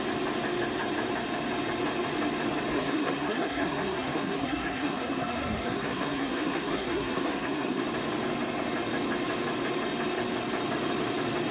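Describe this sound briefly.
Manual metal lathe running under cut, a tool bit peeling curled chips off the spinning workpiece: a steady machine hum and whine with many fixed tones that holds unchanged.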